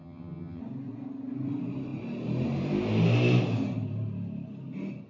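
A motor vehicle passing by, growing louder to a peak a little past the middle and then fading away.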